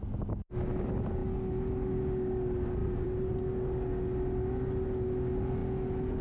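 Boat engine running steadily under way, a low rumble with a steady whining hum over it. The sound cuts out for an instant about half a second in, then carries on unchanged.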